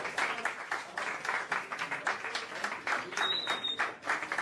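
Audience applauding, with many rapid, irregular claps mixed with voices chatting. A short, steady, high tone sounds about three and a half seconds in.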